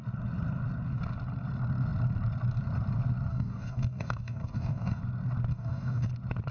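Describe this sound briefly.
Steady low rumble of wind on the microphone and mountain bike tyres rolling over a dirt trail, with scattered small clicks and knocks as the bike goes over bumps.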